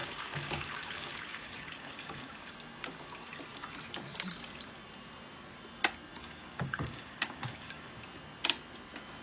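Water trickling and splashing down a plastic toddler water table's tower of cups and spouts into its basin. Several sharp plastic knocks come in the second half as toy cups are handled against the table.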